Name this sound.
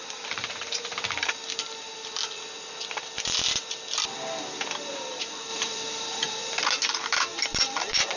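sheet metal folder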